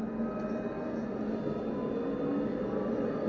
Sound effects > Vehicles
tram sounds emmanuel 10
23, line